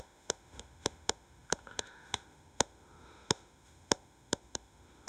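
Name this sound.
electric fan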